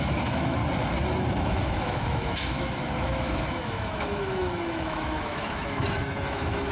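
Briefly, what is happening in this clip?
Peterbilt 520 garbage truck running.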